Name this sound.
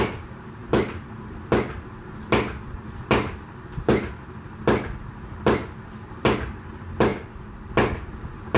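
jump rope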